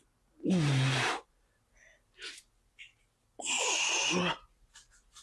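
A man's forceful exhales of effort during dumbbell lateral raises: two breathy, voiced grunts falling in pitch, about a second in and again about four seconds in.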